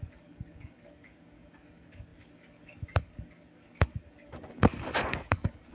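Handling noise from fingers on a phone: scattered faint clicks and taps, turning into a denser run of louder clicks and rubbing about four and a half seconds in.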